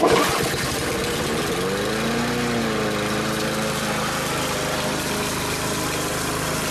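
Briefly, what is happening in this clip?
Walk-behind push mower's small engine pull-started with its recoil starter.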